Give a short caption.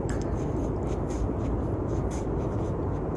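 Wind noise on the microphone, a steady low rumble, with scattered faint scrapes and clicks.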